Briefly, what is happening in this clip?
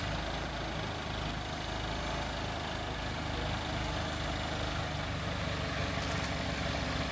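Matbro telehandler's diesel engine running steadily as its arm lowers a heavy log onto a mobile sawmill's bed.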